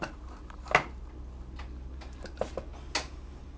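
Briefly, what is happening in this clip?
Metal gearbox parts of a Honda C70 motorcycle engine clinking and tapping as the gear shafts are fitted into the open crankcase by hand: scattered light clicks.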